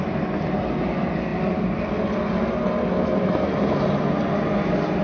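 Race car engines running on the circuit, heard as a steady, unbroken drone.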